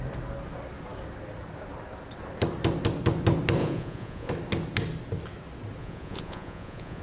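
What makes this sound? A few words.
cutters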